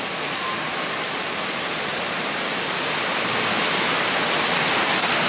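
Heavy storm rain with wind: a steady rushing hiss that grows gradually louder.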